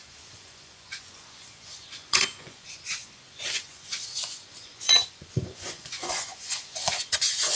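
Small hand tools and a picture board being handled on a craft table: a sharp click about two and a half seconds in, a louder click about five seconds in, then a run of light knocks and rubbing.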